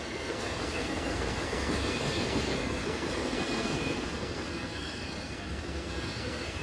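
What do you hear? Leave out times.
Double-stack intermodal freight cars rolling past: steel wheels rumbling and clattering on the rails, with steady squealing tones from the wheels.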